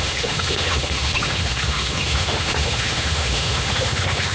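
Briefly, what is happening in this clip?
Water running and trickling steadily.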